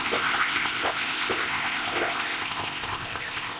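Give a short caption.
Vegetables and sausage sizzling in hot oil in a metal wok, with a wooden spatula scraping and stirring in short repeated strokes.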